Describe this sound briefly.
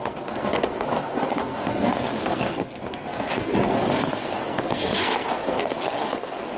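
Dense, nonstop barrage of New Year's Eve consumer fireworks: rockets and firecrackers going off in many overlapping bangs and crackles.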